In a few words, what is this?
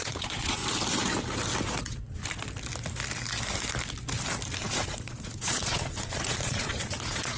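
food wrapper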